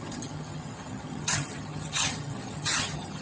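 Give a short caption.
Brown paper mailer envelope being torn open by hand: a run of sharp rips and paper crackles.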